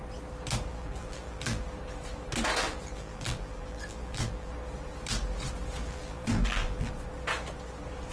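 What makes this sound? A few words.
card holders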